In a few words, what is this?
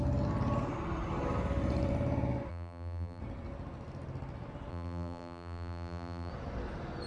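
motor vehicle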